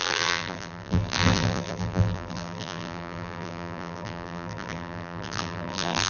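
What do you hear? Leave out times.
Packing tape ripping off a handheld tape gun dispenser as it is run across a cardboard box, in three loud strips.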